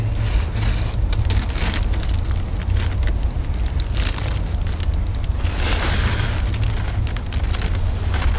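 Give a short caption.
Wind buffeting the microphone as a steady low rumble, with scattered rustling and clicks.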